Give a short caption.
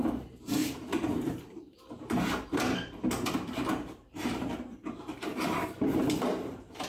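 A manual window regulator scraping, rattling and knocking against the sheet-steel inner panel of a Volkswagen Gol G2 car door as it is worked by hand into place.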